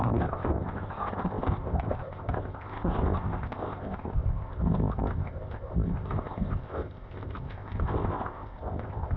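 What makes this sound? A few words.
outrigger canoe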